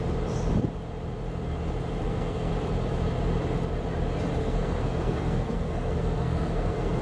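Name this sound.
diesel locomotive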